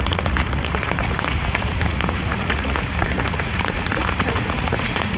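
Steady rain falling, with many individual drops ticking.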